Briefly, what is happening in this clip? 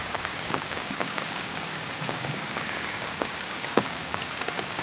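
Steady rainfall on dense foliage: an even hiss with many individual drops striking close by.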